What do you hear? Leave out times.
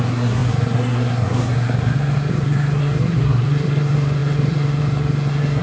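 A steady low machine hum holding several constant tones.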